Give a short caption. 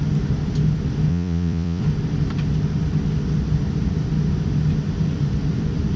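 Steady low cabin rumble of a Boeing 787-9 airliner taxiing, with a constant hum underneath.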